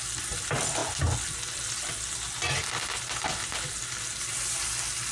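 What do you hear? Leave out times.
A ribeye steak frying with garlic and thyme in hot butter in a cast iron skillet: a steady sizzle with frequent clicks of utensils against the pan.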